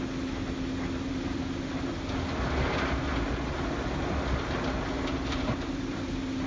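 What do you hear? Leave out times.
Automatic car wash heard from inside the car: water spray and spinning cloth brushes beating on the body and windows over the steady hum of the wash machinery.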